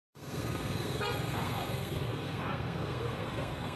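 Busy street traffic close by: vehicle engines running at low speed among a crowd, with one short vehicle horn toot about a second in. The sound cuts in after a brief silent gap at the start.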